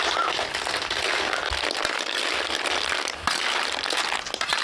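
River snails in their shells being stir-fried in a metal wok with metal spatulas: a dense rattle of shells clattering and spatulas scraping on the pan, over a steady hiss of frying.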